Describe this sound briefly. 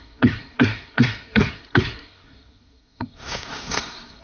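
A wooden baton striking the spine of a fixed-blade bushcraft knife to drive it through a piece of wood.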